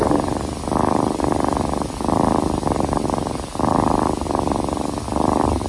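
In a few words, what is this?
cat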